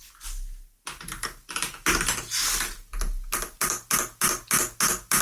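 Computer keyboard keys clicking in a run of short, separate taps, a few a second.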